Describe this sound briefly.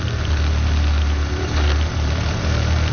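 Vehicle engine running steadily at low speed over a rough dirt track, a loud low rumble broken by brief dips and occasional knocks and rattles from the bumps.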